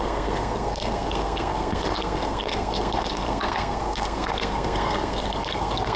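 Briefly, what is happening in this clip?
A person chewing a mouthful of flaky pastry with the mouth closed.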